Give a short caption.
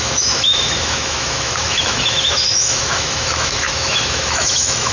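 Small birds chirping and trilling on and off, with quick rising and falling whistles and rapid twittering runs, over a faint steady hum. A few sharp clicks stand out.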